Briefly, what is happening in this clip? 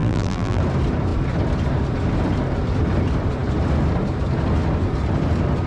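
John Deere small square baler running as it takes in a windrow of hay: a loud, steady mechanical clatter and rattle of its pickup, feeder and bale chamber over a steady machine hum.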